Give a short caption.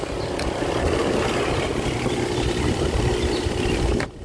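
Spin basket of a twin-tub portable washing machine running, a steady motor whir as it spins water out of the laundry.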